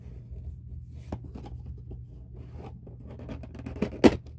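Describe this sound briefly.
Hands handling a rigid cardboard gift box.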